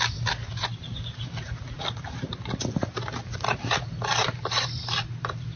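Gritty scraping and rubbing of casting sand as gloved hands work an aluminum casting loose in its wooden flask, in short irregular strokes. A steady low hum runs underneath.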